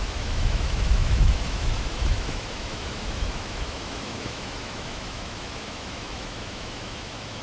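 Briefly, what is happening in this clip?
Rustling and crackling in dry forest leaves with faint whispering.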